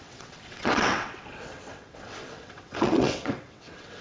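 Handling noises while unpacking parts from a cardboard box: a single knock about a second in as something is set down, then a brief clatter about three seconds in as a bent metal tube handle is lifted out of moulded pulp packing.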